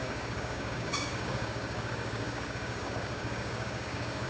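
Honda PCX 160 scooter's single-cylinder engine idling steadily with an even low pulse. A short click comes about half a second in.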